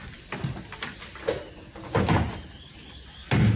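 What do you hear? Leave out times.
Plastic water bottle flipped onto a table, landing with several sharp thuds.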